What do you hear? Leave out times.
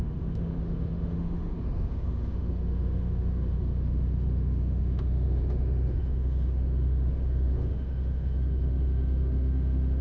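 Cabin noise of a Mitsubishi Fuso Aero Ace highway coach under way: a steady deep rumble of the diesel engine and tyres.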